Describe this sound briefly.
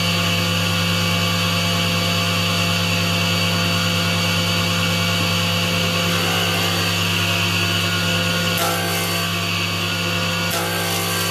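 Planer machine converted to a table saw running steadily, its circular blade spinning freely with no wood in it.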